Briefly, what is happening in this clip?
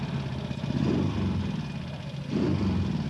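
Triking three-wheeler's Moto Guzzi 1000 cc V-twin engine running and revving.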